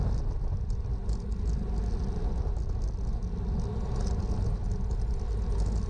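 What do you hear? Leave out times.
Steady rumble of wind across a bike-mounted GoPro's microphone at racing speed on a road bicycle, with scattered sharp clicks and rattles from the bike over the road.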